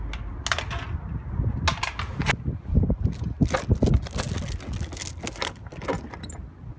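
Heavy metal chains of a playground swing clinking and rattling, in a run of sharp, irregular clinks that fades out near the end.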